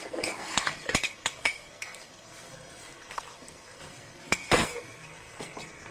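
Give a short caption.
Slotted steel spoon stirring and scraping a masala frying in oil in an aluminium pot, with the oil sizzling and several sharp clinks of the spoon against the pot.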